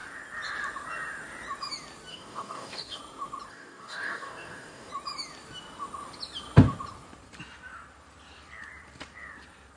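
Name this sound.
bird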